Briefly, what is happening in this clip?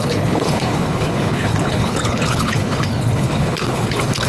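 Shallow sea water lapping and trickling among shoreline rocks, with many small splashes and drips.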